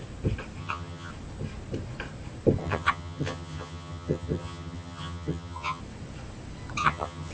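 Dry-erase marker writing on a whiteboard: faint, irregular taps and short scratches as the letters are written, with a couple of slightly louder clicks near the end.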